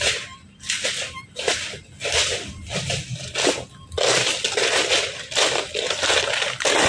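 Footsteps crunching through dry fallen leaves. At first they come as separate steps about two a second, then from about four seconds in they turn into a louder, denser crackle of leaves close by.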